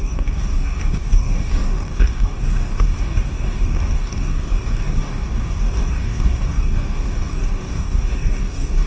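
Wind buffeting a helmet-mounted camera at road speed on a touring motorcycle, a steady rumble that rises and falls irregularly, with the bike's engine and tyre noise underneath.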